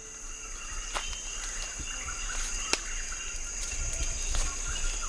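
Forest ambience: insects keeping up a steady high-pitched hum, with a few short sharp clicks and a low rumble underneath.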